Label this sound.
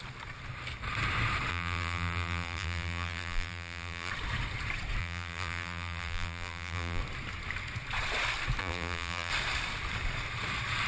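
windsurfer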